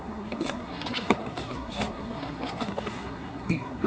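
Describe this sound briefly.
Pages of a thick paperback book being turned and handled: faint paper rustles and light taps scattered through.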